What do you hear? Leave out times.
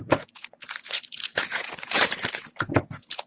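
Foil Panini Prizm trading-card pack wrappers crinkling and tearing as packs are ripped open, a run of irregular crackles with short pauses.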